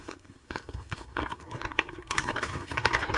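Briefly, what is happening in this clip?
Hands handling a sheet of paper and a cardboard box on a tabletop.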